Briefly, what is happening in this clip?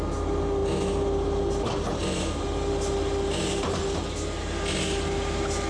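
Mud Demon concrete line pump, driven by a skid steer's hydraulics, pumping concrete. The machinery runs steadily.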